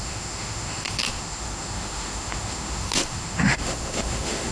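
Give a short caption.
Steady high-pitched insect chorus droning throughout.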